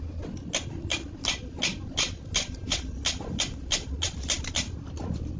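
Hand ratchet on a long socket extension turning a bolt on a truck power steering gearbox cover, clicking in an even run of about three clicks a second for some four seconds.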